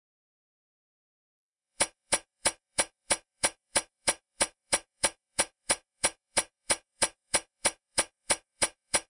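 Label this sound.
ticking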